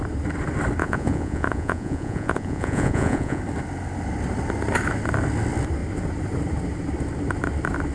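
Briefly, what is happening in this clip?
Honda Crosstourer VFR1200X motorcycle cruising at steady road speed, heard from the bike itself: a constant low engine and road rumble overlaid with crackling wind buffeting on the microphone.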